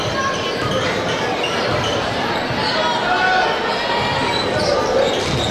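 Basketball being dribbled on a hardwood gym floor during play, over a steady murmur of crowd voices in the gymnasium.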